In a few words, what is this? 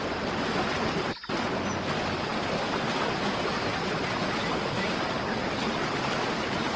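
waterfall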